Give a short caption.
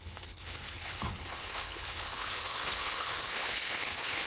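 A wooden spoon mixing marinated pork in a glass bowl gives a run of clacks.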